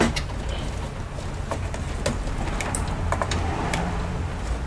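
Power supply cables and their plastic connectors being handled and pushed into place inside a PC case: a scattered run of light clicks and knocks over a low steady hum.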